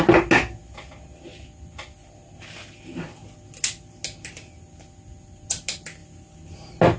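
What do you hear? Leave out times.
Lever-action grease gun being pumped on a grease fitting, with its metal parts clicking and clacking.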